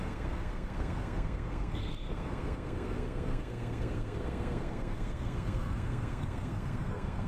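Busy road traffic close by: a tour coach's engine and passing minibuses and motorcycles make a steady, loud rush of engine and tyre noise. A brief high beep comes about one and a half seconds in.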